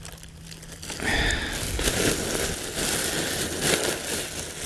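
Crinkling and crumpling of a discarded balloon being handled and crushed up, starting about a second in.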